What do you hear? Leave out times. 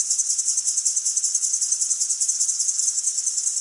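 Daytime insect chorus of a South American tropical forest: a loud, steady, high-pitched buzzing drone with a fast pulsing texture.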